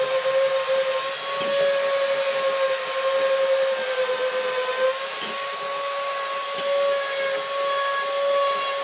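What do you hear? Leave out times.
Electric random orbit sander sanding a wooden board: the motor spins up with a brief rising whine, runs at a steady pitch.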